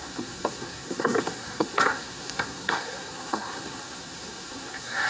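Irregular knocks and clicks of gear and paddle against a plastic fishing kayak as a redfish is lifted out of the water, the loudest knocks about two seconds in, with a short rushing noise near the end.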